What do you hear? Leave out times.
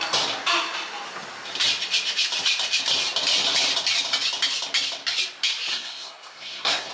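Metal tongs and utensils clatter against trays and a wok in quick, irregular clicks.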